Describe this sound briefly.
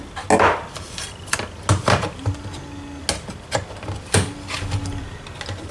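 Small screws being turned into a metal 2.5-inch drive caddy with a hand screwdriver, with light metallic clicks and scrapes as the screwdriver, screws and bracket are handled.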